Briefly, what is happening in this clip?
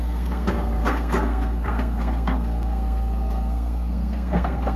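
Hitachi EX120 long-arm excavator's diesel engine running steadily under load, with a steady high whine. About five groups of short, sharp clanks break in as the bucket and arm work the ground.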